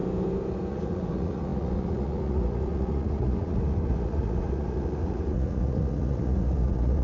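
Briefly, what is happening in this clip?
Twin outboard motors running a boat at speed: a steady engine drone over a low rumble.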